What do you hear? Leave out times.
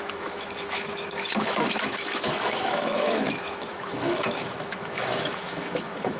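Water sloshing and trickling against an aluminium boat, with scattered knocks and clunks of gear against the hull and a faint steady hum underneath.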